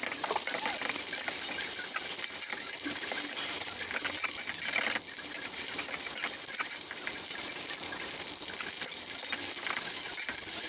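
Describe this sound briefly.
Glutinous rice and Chinese sausage sizzling in a wok while a metal spatula scrapes and tosses it, with frequent clicks and scrapes of the spatula on the pan.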